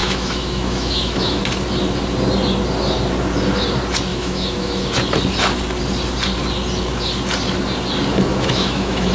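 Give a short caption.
Fluffy cloud slime being squished and stretched by hand: a soft, continuous crackling and squishing with a few sharp clicks, over a steady low hum.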